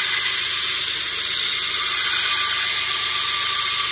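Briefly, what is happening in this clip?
KMT belt grinder running with a 40-grit belt while a Kh12MF tool-steel knife blade is ground against it, a steady hiss of abrasive on steel.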